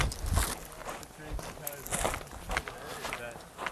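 Footsteps of a hiker walking on a rocky dirt trail, irregular steps about twice a second.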